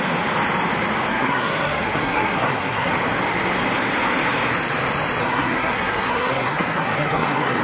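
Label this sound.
jet aircraft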